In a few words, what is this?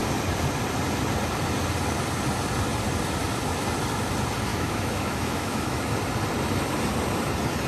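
vehicle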